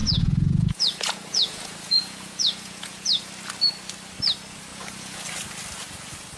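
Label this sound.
bird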